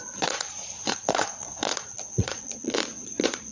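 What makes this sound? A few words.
clay crunching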